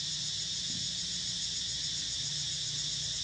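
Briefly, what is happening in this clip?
Steady, unbroken insect chorus, high-pitched and continuous, over a low steady hum.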